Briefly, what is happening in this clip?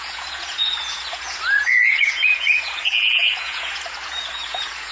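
A chorus of songbirds chirping and singing: many short, quick calls overlapping in a continuous stream.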